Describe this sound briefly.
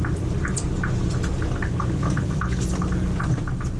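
Sportfishing boat's engine running with a steady low drone, with indistinct voices and a few clicks and knocks on deck over it.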